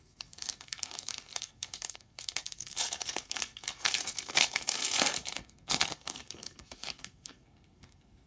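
Foil wrapper of a Panini Prizm football card pack being torn open and crinkled by hand, the crackling loudest in the middle. It tapers off near the end into a few light rustles as the cards are slid out.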